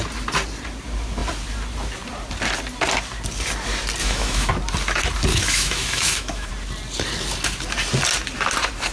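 Scattered light taps, scrapes and rustles of card and stiff plastic being handled on a wooden tabletop, as paper and a plastic-sleeved die-cutting plate are slid and moved about.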